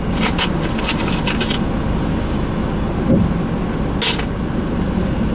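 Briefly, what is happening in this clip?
Steady road and engine noise inside a moving car's cabin.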